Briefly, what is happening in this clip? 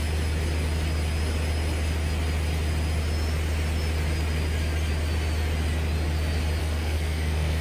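Handheld electric button-bit grinder sharpening the carbide buttons of a borewell drilling bit: a steady high motor whine that dips and wavers in pitch as the cup wheel bears on each button, over rasping grinding noise. Beneath it runs a strong, continuous low hum.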